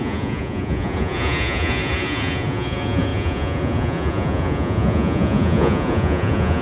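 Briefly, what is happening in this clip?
Intercity passenger coaches rolling past with a steady rumble, their wheels squealing in short high-pitched bursts several times.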